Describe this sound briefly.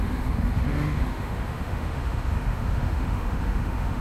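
Steady motor-vehicle rumble with a constant low hum running under it.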